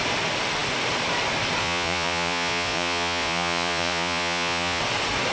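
Three-tiered Wei Sawdong waterfall rushing steadily into its pool: a continuous, even hiss of falling water.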